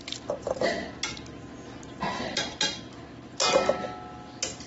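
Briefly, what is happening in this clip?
Metal kitchen tongs clicking and knocking against a crock pot and a stainless steel mixing bowl as cooked chicken breasts are lifted out of their liquid and set in the bowl.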